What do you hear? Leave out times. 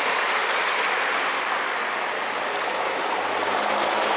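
A vintage single-deck bus approaching and driving past.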